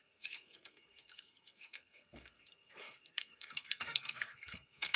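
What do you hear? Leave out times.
Scattered clicks, knocks and light metallic clatter as a car stereo's sheet-metal CD drive mechanism is handled and fitted back onto the unit.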